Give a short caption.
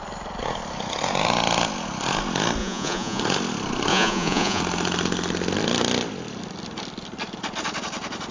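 Radio-controlled aerobatic plane's engine and propeller running at high, varying throttle during low flight.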